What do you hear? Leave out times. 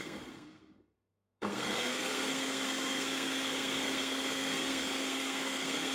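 Countertop blender motor blending chopped fruit and water into juice in short pulses.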